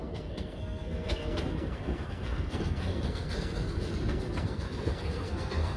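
Heritage train's wooden carriages rolling along the track, heard from an open carriage window: a steady low rumble with irregular clacks of the wheels over the rails.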